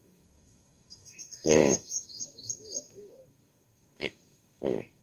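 Short, low calls from the blackbuck herd: a loud one about one and a half seconds in and two briefer ones near the end. Around the first call a small bird gives a quick run of high chirps.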